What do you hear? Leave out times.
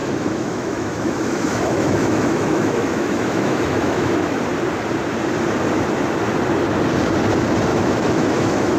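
Sea surf washing onto a sandy beach, a steady rush of breaking waves that swells and eases slowly in loudness.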